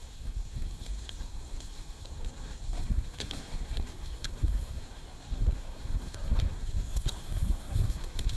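Wind buffeting the microphone of a helmet-mounted camera on a fast mountain-bike descent over a dirt trail, a gusting low rumble throughout. Irregular sharp clicks and rattles from the bike over rough ground cut through it.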